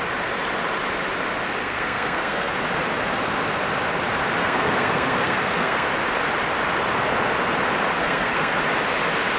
Zandvoort-Aan-Zee, Nederlands - The sea
The sea at Strandreservaat Noordzand.